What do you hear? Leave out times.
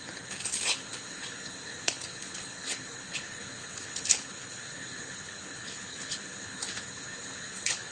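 Scattered light clicks, taps and rustling of pickling ingredients, garlic cloves among them, being handled and dropped into a vessel.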